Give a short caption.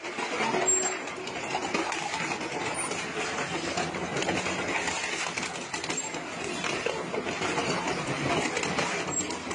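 Industrial shredders grinding material in successive clips, with abrupt cuts between them.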